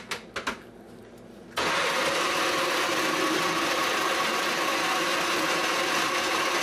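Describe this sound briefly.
A few clicks and knocks.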